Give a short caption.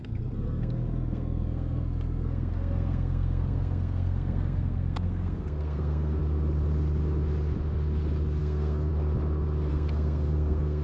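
Outboard motor of an inflatable boat under way.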